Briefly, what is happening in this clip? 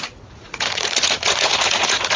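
Crinkly plastic snack packet being handled.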